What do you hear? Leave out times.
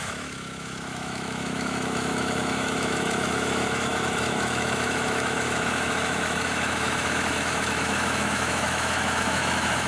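Fiat 480 tractor's diesel engine running steadily under load as it works through a flooded rice paddy.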